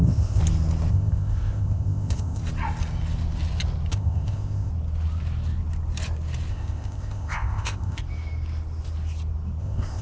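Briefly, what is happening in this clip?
Steel shovel digging into soft compost and soil, with irregular scrapes and knocks of the blade. A steady low rumble runs underneath.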